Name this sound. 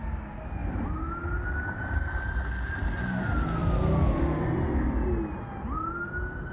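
siren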